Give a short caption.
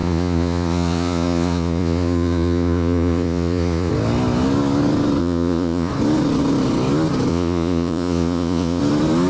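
Dirt bike engine revving up and down over and over while being ridden on a trail.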